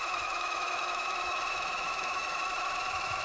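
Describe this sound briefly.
Axial Yeti XL RC truck's electric motor and drivetrain whining steadily as it drives.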